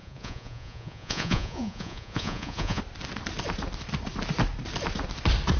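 Feet stepping and shuffling with scattered knocks and thumps, and one louder thud about five seconds in: people moving on a training mat during a jiu-jitsu demonstration.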